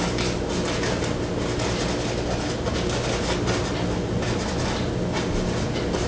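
Paintbrush dabbing and scratching oil paint onto canvas in short, irregular strokes, a couple a second, over a steady low hum.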